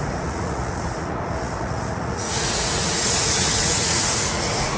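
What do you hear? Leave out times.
Metro-North M8 electric multiple unit pulling out of the station, its traction motors whining and rising in pitch as it picks up speed, over the rumble and clatter of its wheels on the rails.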